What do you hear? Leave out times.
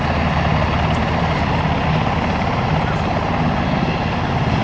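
Steady low engine drone with a crowd murmuring.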